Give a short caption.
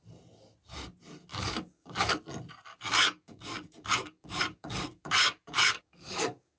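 Flat metal file rasping across an antler handle clamped in a vise, in quick back-and-forth strokes.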